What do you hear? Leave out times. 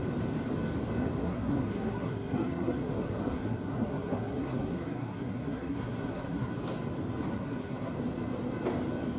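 Double-stack intermodal freight train's loaded well cars rolling past: a steady rumble of steel wheels on the rails.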